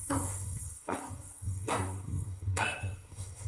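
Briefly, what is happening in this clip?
Scrapes and knocks of a metal spatula pressing a paratha on a non-stick tawa, mixed with a wooden rolling pin rolling dough on a board.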